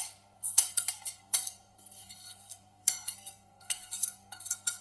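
A metal fork scraping and tapping against a plate in an irregular run of short, sharp strokes as diced ham is pushed off it into a pastry case, over a faint steady hum.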